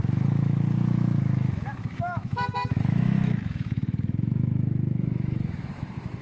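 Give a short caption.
Small motor scooter engine running.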